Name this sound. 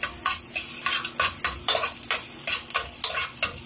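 sautéing garlic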